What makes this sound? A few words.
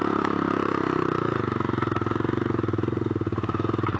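motorcycle engine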